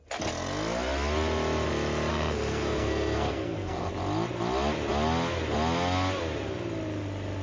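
A Craftsman two-stroke leaf blower engine catches about a third of a second in and runs at a steady fast idle on choke. From about halfway its speed repeatedly sags and picks up again. It stumbles and nearly cuts out as it is switched to run, a stumble the owner puts down to it not getting the fuel it needs, and the throttle keeps it running.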